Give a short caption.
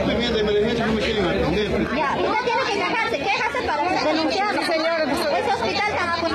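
Several people talking over one another in excited, overlapping chatter, with no single voice clear.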